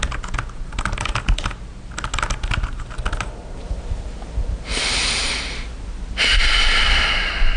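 Typing on a computer keyboard in three quick bursts of key clicks. Then comes a breath in and a long, heavy sigh of a stressed man, with a few more key clicks near the end.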